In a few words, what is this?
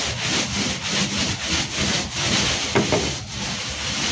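paintbrush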